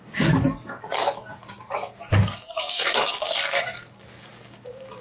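Baseball card packs and cards being handled: short bursts of crinkling and rustling, a light knock about two seconds in, and a longer rustle around two and a half to three and a half seconds in.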